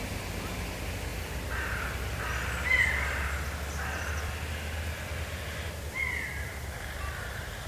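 Outdoor city ambience: a steady low hum with a few short crow-like bird caws, about two and three seconds in and again about six seconds in.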